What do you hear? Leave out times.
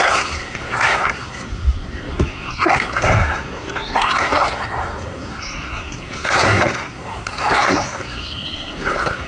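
A person wading and splashing through river water, in a string of irregular sloshing splashes, going in after a fishing line snagged on the bottom.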